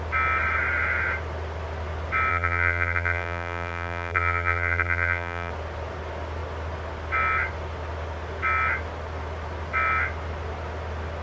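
Emergency Alert System SAME data bursts from a TV speaker during a Required Weekly Test: three long, raspy digital-data bursts about a second each, then three short bursts, the end-of-message code that closes the test.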